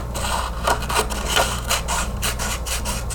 Sound effects > Objects / House appliances
OBJOffc-Blue Snowball Microphone Scissors, Cutting Paper Nicholas Judy TDC
Scissors cutting paper.
scissors, Blue-Snowball, paper, Blue-brand, foley, cut